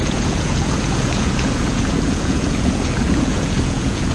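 Steady low rumble of a boat out on the sea, with wind buffeting the microphone.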